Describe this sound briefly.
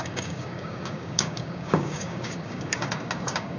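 A tortoise squeezing through a door gap, its shell and claws scraping and clicking against the door and the metal threshold.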